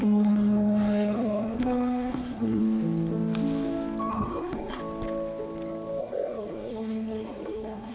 Lithuania, Utena, opening of exhibition in local cultural centre
piano playing in the Utena cultural centre at some exhibition opening